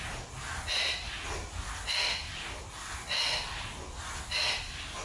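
A woman's short, forceful exhalations, five in all at about one every 1.2 seconds, paced with rapid chest-lift pulses: exertion breathing during a Pilates abdominal exercise.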